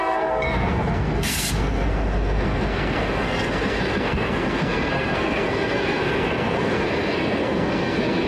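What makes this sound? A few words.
freight train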